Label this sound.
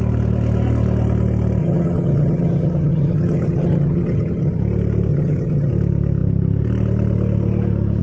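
car exhaust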